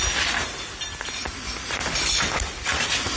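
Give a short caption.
Irregular taps, scuffs and knocks of a person scrambling down through sandstone rock, shoes and gear striking and scraping the rock.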